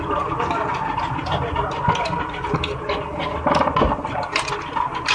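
An iPhone's display being prised up and lifted off its frame by hand: soft clicks and ticks, with one sharp snap about three and a half seconds in and two smaller clicks after it.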